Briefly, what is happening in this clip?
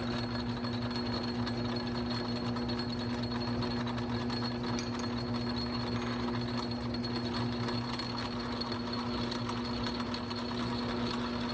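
Small Atlas metal lathe running steadily under power, set up for cutting a 24-threads-per-inch thread: a constant hum with a steady high whine.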